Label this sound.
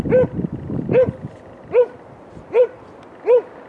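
dog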